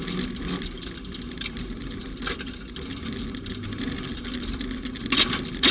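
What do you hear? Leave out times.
Off-road racing vehicle's engine running under load, rising and falling in level.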